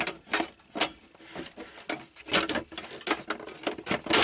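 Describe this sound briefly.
Thin sheet-metal cover of a Schumacher battery charger being worked loose and lifted off by hand.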